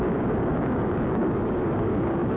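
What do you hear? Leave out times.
Twin electric motors and propellers of an AtomRC Swordfish FPV plane in cruise, heard on board as a steady multi-tone drone mixed with wind rush.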